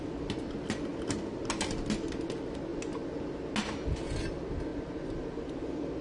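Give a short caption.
SZ GCS16 roller-type resistance welder pulsing as its roller electrode is run along a thin steel sheet.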